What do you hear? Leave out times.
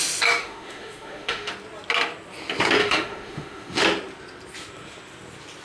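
Aluminium pressure cooker lid being unlocked and lifted off the pot: a series of separate metallic clinks and clatters of the lid and its handles against the rim, with quiet gaps between them.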